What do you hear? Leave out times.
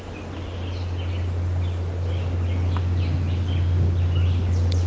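Tropical forest ambience: small birds calling over and over in short high notes.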